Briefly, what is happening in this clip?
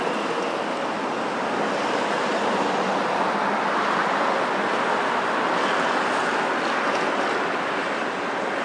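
Steady wash of road traffic on a busy city street, swelling briefly as a vehicle passes closer.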